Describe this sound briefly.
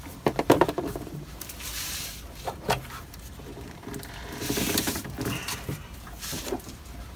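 Scattered sharp metallic clicks and knocks of hand tools and engine parts being handled.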